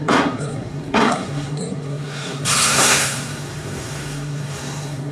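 Two sharp knocks of a wooden spatula against a non-stick kadai, then, about three seconds in, a brief rattling rush as dry-roasted coriander seeds are tipped out of the pan onto a steel plate.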